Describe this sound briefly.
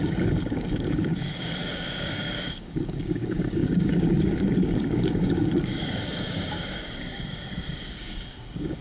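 Scuba diver breathing through a regulator underwater.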